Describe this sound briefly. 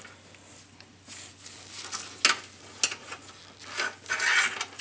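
Handling noise from a desktop computer's power-supply cables: the bundled leads rustle and scrape against the metal case while a power plug is pushed onto the hard drive, with scattered light clicks of plastic connectors.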